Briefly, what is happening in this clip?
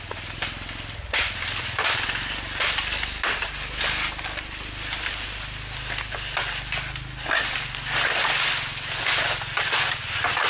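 Irregular rustling and crackling of dry bamboo and leaves being handled or trodden on.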